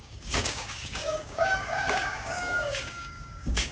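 A rooster crowing once, a single drawn-out call of about two seconds starting a little over a second in. Short swishing noises come just before and after it.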